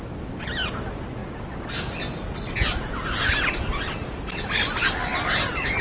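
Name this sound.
bird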